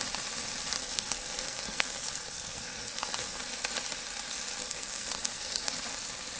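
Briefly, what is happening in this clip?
Tomahawk ribeye steak searing over very hot charcoal on a kettle grill, sizzling steadily with small crackles.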